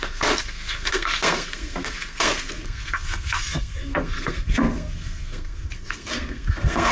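Thin wooden rolling pins rolling and knocking on round wooden boards as lavash dough is rolled out: irregular light clacks and taps, a few sharper knocks among them.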